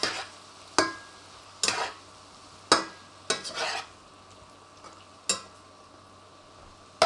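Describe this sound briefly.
Strips of pork schnitzel searing in hot fat in a black steel pan.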